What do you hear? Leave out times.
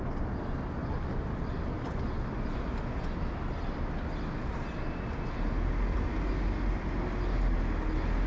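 Urban street traffic: cars and vans passing through an intersection, with engine rumble and tyre noise.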